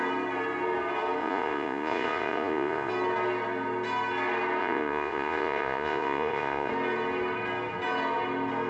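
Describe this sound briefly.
Several large Grassmayr-cast church bells from a four-bell set tuned B♭, E♭, G♭ and A♭, swinging and ringing together in a continuous, overlapping peal with no pause.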